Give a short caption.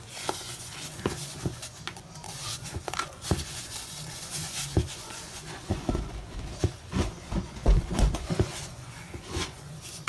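Hands crushing a hard, over-dried block of moulded baking soda: scattered soft crunching and crumbling.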